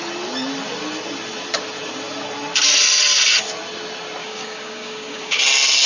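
Two short runs of a handheld power tool, each just under a second, about three seconds apart.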